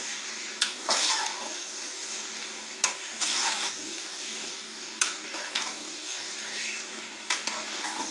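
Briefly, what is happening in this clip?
Raw chicken gizzards and liver sizzling in hot oil in an aluminium pot, stirred with a steel spoon that scrapes and clicks against the pot.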